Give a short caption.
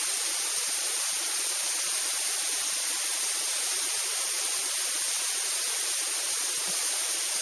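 A narrow waterfall pouring down a rock face and splashing onto the rocks below.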